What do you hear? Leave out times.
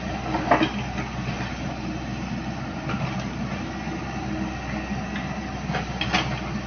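Komatsu PC78US mini excavator's diesel engine running steadily while its steel bucket scrapes and knocks on stones, with scattered clanks.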